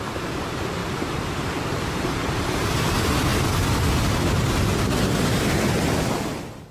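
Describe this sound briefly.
Ocean surf.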